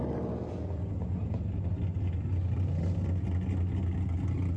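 Ford Mustang exhaust rumbling loud and deep as the car drives slowly past at low revs.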